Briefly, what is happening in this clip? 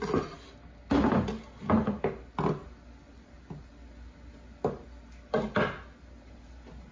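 A kitchen knife scraping and knocking against a bamboo cutting board and a skillet as a round pastry is slid off the board into the pan. It is a run of short scrapes and knocks.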